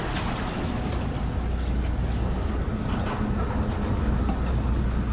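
Wind buffeting the microphone: a steady low rumble with surf noise beneath it.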